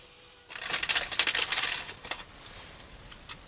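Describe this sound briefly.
Crackly rustling handling noise in three bursts.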